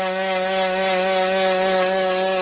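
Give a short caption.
Boston Dynamics WildCat quadruped robot's onboard engine running with a steady, even-pitched buzz as the robot gallops.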